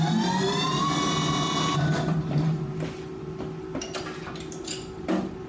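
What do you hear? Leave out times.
Instron universal testing machine's crosshead drive motor running with a whine that rises in pitch.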